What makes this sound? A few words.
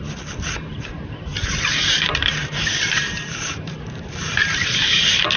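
ring filer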